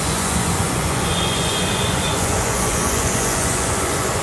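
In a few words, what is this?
machine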